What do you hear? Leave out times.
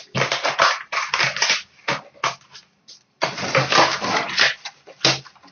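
Plastic shrink wrap and packaging crinkling and tearing as a hobby box of hockey cards is unwrapped and opened, with cardboard being handled, in irregular bursts.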